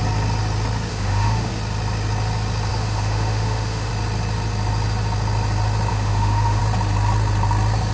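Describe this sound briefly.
Diesel engines of a JCB backhoe loader and a Swaraj 744 FE tractor running side by side, a steady drone with the backhoe engine working under load as it loads soil into the tractor's trolley, dipping briefly a few times.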